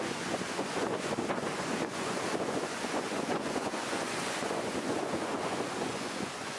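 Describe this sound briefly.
Strong wind, over 10 m/s, buffeting the microphone over breaking surf: a loud, steady rush of wind and waves with no pitched sound in it.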